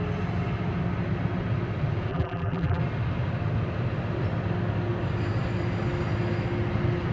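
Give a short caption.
Diesel train (DE15 diesel locomotive with 12 series coaches) running steadily.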